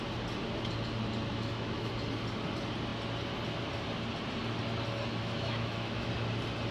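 New York City Subway R160B car with Alstom propulsion running through a tunnel, heard from inside the front car: a steady rumble of wheels on rails with a low steady hum.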